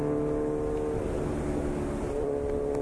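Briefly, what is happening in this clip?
Kawasaki Z900's inline-four engine through an Arrow full-system exhaust at speed, with low road and wind noise underneath.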